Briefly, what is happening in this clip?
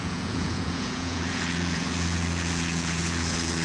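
Cessna 152's four-cylinder Lycoming engine and propeller at full takeoff power.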